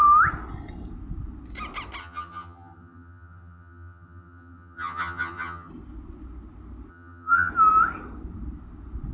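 Parakeet chick calling: two short whistled calls that glide up and down, then two bursts of rapid harsh squawks, then two more whistled calls near the end.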